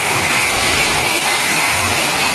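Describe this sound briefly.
Shallow forest stream flowing steadily over rocks, an even watery hiss.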